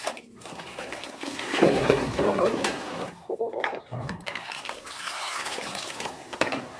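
Water sloshing and splashing in a plastic basin as skinned chicken legs are rinsed by hand and lifted out dripping, loudest about one and a half to three seconds in.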